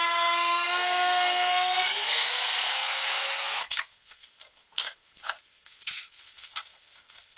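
Handheld router cutting a miter slot in a phenolic-coated plywood tabletop: a steady motor whine that rises in pitch about two seconds in, then cuts off abruptly. Scattered light clicks and knocks follow.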